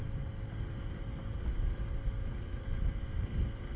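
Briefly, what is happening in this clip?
Small speedboat's engine running steadily at speed.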